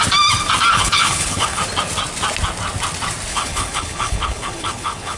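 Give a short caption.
Geese honking.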